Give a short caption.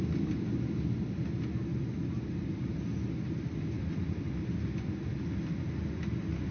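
Boeing 767 jet's landing rollout heard from inside the cabin: a loud, steady rumble of engines and wheels on the runway.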